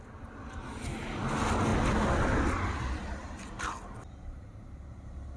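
A road vehicle passing by, its noise swelling to a peak about halfway through and then fading away.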